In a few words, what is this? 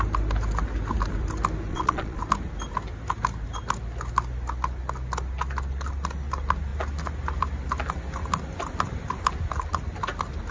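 horse hooves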